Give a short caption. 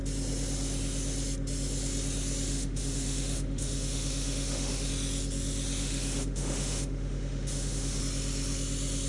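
Airbrush spraying Reefer White acrylic paint onto a plastic model: a hiss of air and paint that stops and starts many times, with a few longer pauses, over a steady low hum.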